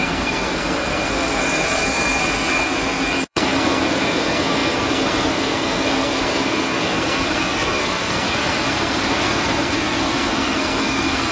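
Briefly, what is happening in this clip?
Ship's engine room with Wärtsilä 8L50DF inline eight-cylinder dual-fuel generating engines running.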